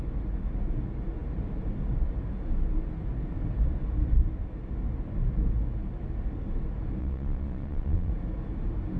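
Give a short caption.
Car driving along a road: a steady low rumble of engine and tyre noise, swelling and easing a little.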